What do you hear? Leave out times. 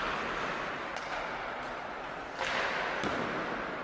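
Ice hockey play: sharp clacks of sticks and puck, about eight at irregular intervals, over the scraping hiss of skates on the ice.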